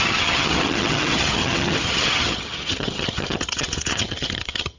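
Broekhoff Fire Eyes ground spinner firework burning on the ground with a loud hiss that turns into a dense crackle of sparks after about three seconds. It stops abruptly near the end.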